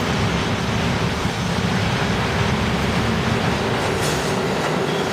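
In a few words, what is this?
subway train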